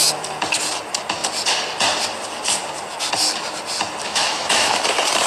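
Rustling and footsteps through forest undergrowth, with many small crackles and snaps; it grows louder and busier about four and a half seconds in.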